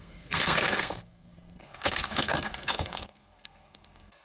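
Crunching and crackling of objects crushed under a car tyre, in two bouts: a short crunch about half a second in, then a run of sharp cracks from about two seconds in.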